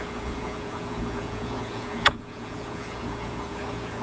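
Steady low electrical hum and hiss with a faint steady tone: the background noise of a webcam's microphone. One sharp click a little over two seconds in.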